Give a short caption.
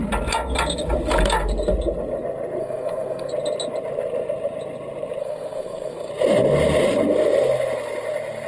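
Sound picked up through a camera's waterproof housing as its metal frame goes under.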